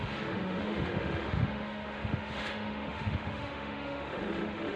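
A steady mechanical hum runs throughout. A few soft bumps and rustles come as the paper-and-ribbon-wrapped bouquet is handled.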